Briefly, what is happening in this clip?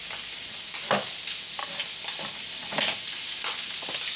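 Squid stir-frying in oil over a high gas flame in a nonstick pan, with a steady sizzle. Sharp clicks and crackles come here and there.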